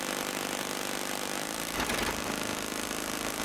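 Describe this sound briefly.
Engine of a 1955 Bucyrus-Erie 15-B cable shovel running steadily.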